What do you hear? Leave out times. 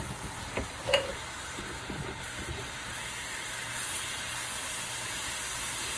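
Ground pork and onions sizzling in margarine in a wok, with a spatula scraping and knocking against the pan as the meat is broken up.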